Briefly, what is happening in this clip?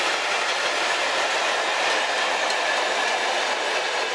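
Freight train of flat wagons rolling past at speed: a steady clatter of wheels on the rails, clicking over the rail joints, with faint high ringing tones on top.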